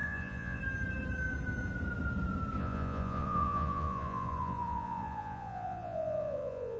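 Front-loading washing machine spinning down: a single motor whine glides steadily down in pitch as the drum slows, falling faster near the end and then stopping, while the low drum rumble fades away.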